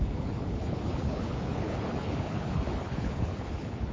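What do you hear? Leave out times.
Ocean surf: waves breaking and washing up the beach, with wind buffeting the microphone.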